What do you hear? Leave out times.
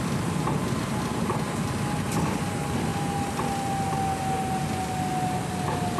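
Cabin noise of an MRT Pink Line monorail train in motion.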